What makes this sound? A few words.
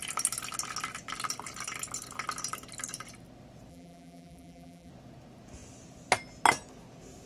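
pouring water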